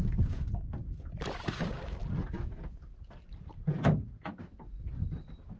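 Irregular knocks and bumps of someone moving about and handling gear in a small boat, over a steady low rumble.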